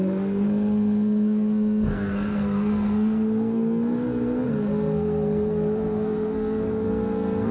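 Turbocharged Volvo 940 drag car's engine held at high, steady revs, heard from inside the cabin, with tyre noise joining about one and a half seconds in as the rear tyres spin in a smoky burnout. The pitch creeps up, dips slightly about four and a half seconds in, then holds.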